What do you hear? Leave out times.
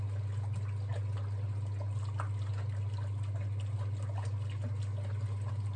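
Hoover Keymatic washing machine's newly fitted drain pump humming steadily as it pumps water out.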